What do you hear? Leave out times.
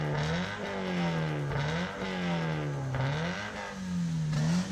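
Toyota GT86's 2.0-litre flat-four engine being revved through an aftermarket valve-controlled exhaust with Akrapovic tips.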